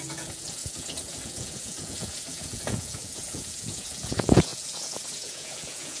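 Small pieces of fish frying in hot oil in a pan, a steady sizzling hiss, with bumps from the phone being handled; the loudest bump comes about two-thirds of the way through.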